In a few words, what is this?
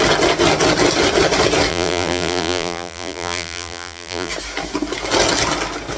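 paper sack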